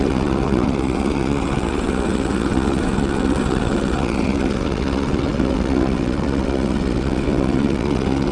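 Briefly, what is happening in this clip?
Airbus AS350-type light helicopter landing.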